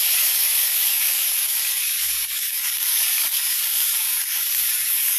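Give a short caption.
Onion paste frying in hot mustard oil in an aluminium kadai, a steady sizzle, stirred with a metal spatula.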